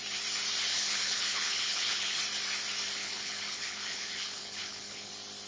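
Audience applause that comes in as the talk pauses, then slowly dies away over several seconds.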